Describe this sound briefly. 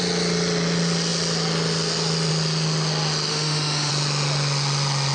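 Turbocharged International Harvester diesel tractor pulling a weight-transfer sled at full throttle. Its engine note sinks steadily as the sled's load builds and the engine lugs down.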